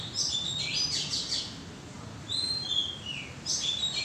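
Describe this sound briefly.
Oriental magpie-robin singing.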